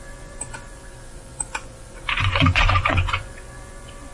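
Typing on a computer keyboard: a few scattered key clicks, then a quick run of keystrokes about two and a half seconds in, over a faint steady hum.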